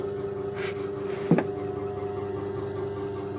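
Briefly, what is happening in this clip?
Ratcliffe electric pottery wheel's motor humming steadily.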